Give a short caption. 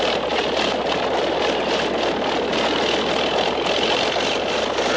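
Motor vehicle engine running steadily under a dense, even hiss.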